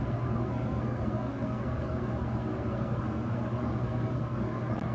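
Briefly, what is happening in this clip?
A steady low hum with a faint even hiss, unchanging throughout.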